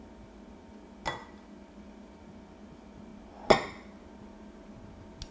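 Metal tongs clinking against ceramic bowls: three separate clinks, the middle one, a little before three and a half seconds in, the loudest.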